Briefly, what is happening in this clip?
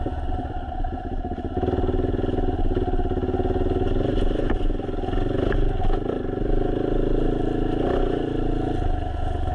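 Motorcycle engine running as the bike rides along a bumpy dirt trail, with scattered rattles and knocks from the bike over the rough ground.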